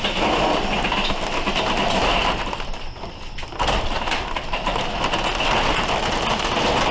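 Sectional steel garage door being lifted open by hand, its rollers rumbling along the metal tracks, with a few clanks from the panels and hinges.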